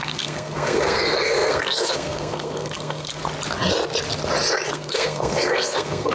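Close-miked eating sounds of someone sucking marrow out of a sauced beef bone: a drawn-out sucking sound about half a second in, then wet smacking and chewing clicks.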